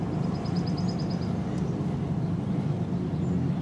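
A small bird's rapid, high, evenly spaced trill lasting about a second near the start, over a steady low outdoor background hum.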